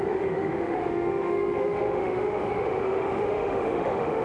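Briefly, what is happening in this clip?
Tokyu 8500-series electric train heard from inside a passenger car.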